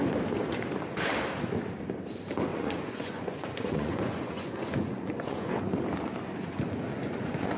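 Firecrackers going off all around: a continuous crackle of small pops and sharp bangs, with a loud bang at the start and another about half a second in.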